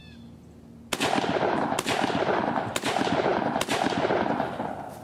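Four single shots from a 5.56 mm ACR rifle, about a second apart, starting about a second in, each followed by a long rolling echo that fades out near the end.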